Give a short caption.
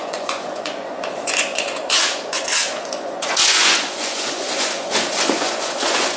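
Scissors cutting open plastic packaging, with the plastic crinkling and rustling in a series of short, irregular bursts.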